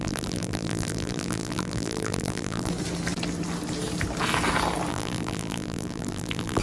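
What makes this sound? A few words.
simmering food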